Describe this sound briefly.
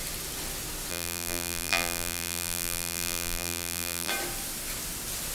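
Chicken, mushrooms and zucchini sizzling steadily in a stainless steel pan while a wooden spatula stirs them. About eight sharp knocks of the spatula against the pan, some ringing briefly.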